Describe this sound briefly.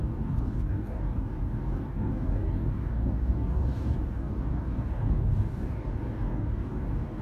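Steady low road and engine noise inside the cabin of a moving car.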